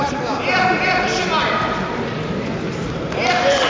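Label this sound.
buzzer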